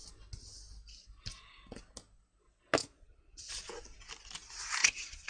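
Hands rubbing and pressing on embossed cardstock, with the card shifting and sliding over a hard tabletop in short rustling strokes. A sharp tap about two and a half seconds in, and another near the end.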